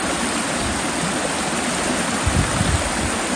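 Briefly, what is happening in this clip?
Steady rushing of a shallow stream flowing over stones.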